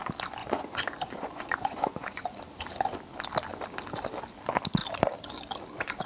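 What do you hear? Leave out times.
Close-miked chewing of steamed stingray, full of irregular crunches as the fish and its soft cartilage bones are bitten through, with wet mouth sounds.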